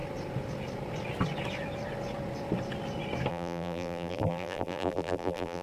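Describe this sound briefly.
Old electric drill being handled on the work surface.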